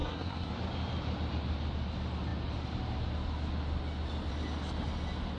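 Engine of a Seine tour boat (bateau-mouche) running as it passes close by: a steady low drone under a steady background hiss.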